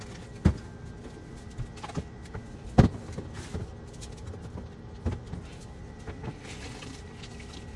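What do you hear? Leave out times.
Plastic refrigerator crisper drawers and shelves being handled.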